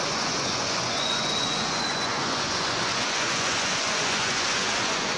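Steady, loud rush of turbulent water, a dense even noise with no breaks.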